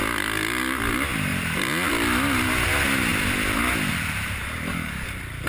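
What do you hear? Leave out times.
Motocross bike engine being ridden hard, its pitch climbing and dropping over and over as the throttle opens and closes, heard from the rider's helmet camera.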